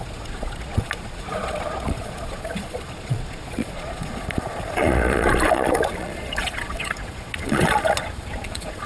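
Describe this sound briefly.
Muffled underwater sound picked up by a submerged camera.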